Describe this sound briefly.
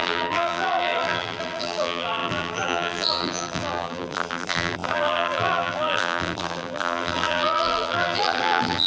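A basketball bouncing repeatedly on a hardwood gym floor during live play, mixed with players' voices calling out in the gym.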